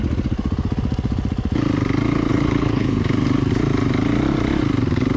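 Yamaha dirt bike engine chugging at low revs for about two seconds, then the throttle opens and it runs louder and higher, the pitch rising and falling with the throttle.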